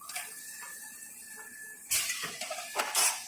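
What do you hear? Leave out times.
Toilet-roll rewinding machine at work: irregular clanks and knocks from its mechanism.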